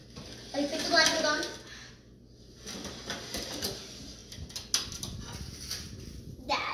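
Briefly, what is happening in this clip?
Children's voices and laughter.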